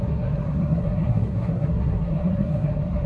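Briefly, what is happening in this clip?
Bus engine and drivetrain heard from inside the passenger saloon while the bus is under way: a steady low drone with a thin steady whine above it.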